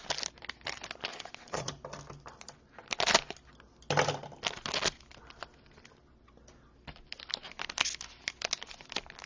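Plastic trading-card pack wrapper crinkling and rustling as it is handled and torn open, in irregular crackles with a quieter stretch in the middle.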